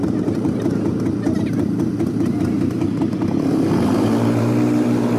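Go-kart's small engine running close under the rider. It sounds rough and rattly at first, then about three and a half seconds in it picks up to a steady, higher engine tone as the kart accelerates.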